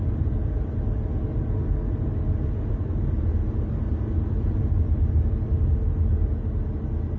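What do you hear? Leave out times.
Steady low rumble of a car driving at road speed: tyre and engine noise.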